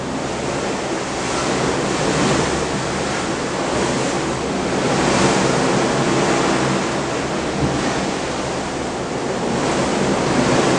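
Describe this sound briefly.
Seawater rushing and breaking along a cruise ship's bow as the ship moves under way.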